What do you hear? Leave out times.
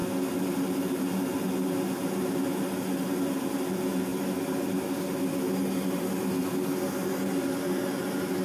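80% gas furnace running with its draft inducer motor on and the burners lit: a steady hum with a constant low drone. This is the heat-up delay after ignition, with the blower not yet running.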